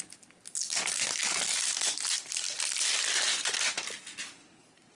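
Thin plastic wrapper crinkling and crackling as it is peeled and torn off a plastic blind-box toy capsule. The crackling runs densely for about three seconds, stops briefly, then returns in a few crackles near the end.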